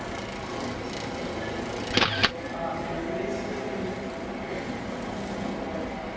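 Electric shoe-polishing machine running with a steady motor hum as a shoe is pressed against its spinning brush, with a short louder scrape about two seconds in.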